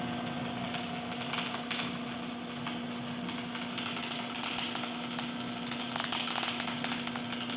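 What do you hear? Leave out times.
Century 225-amp wire-feed (MIG) welder in use, its arc crackling steadily over a constant hum.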